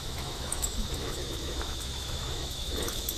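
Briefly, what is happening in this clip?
Footsteps walking along a grassy dirt trail, with a steady high-pitched insect trill underneath.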